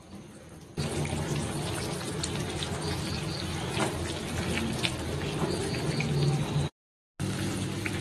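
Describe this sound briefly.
Water simmering in a frying pan, a steady low hum under it with small clicks and crackles.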